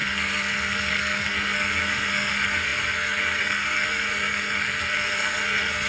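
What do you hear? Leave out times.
Ski-Doo touring snowmobile engine running steadily while the sled cruises along the trail.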